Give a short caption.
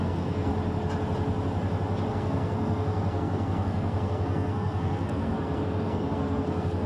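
Steady low drone of a ship's machinery with a constant hum, unchanging throughout.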